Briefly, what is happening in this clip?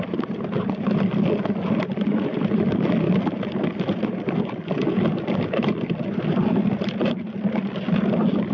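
Underwater noise heard through a submerged camera's housing: a steady, muffled rushing with dense crackling and scattered sharp clicks.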